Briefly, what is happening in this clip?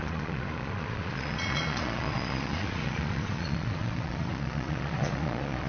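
Steady road traffic noise from a busy street.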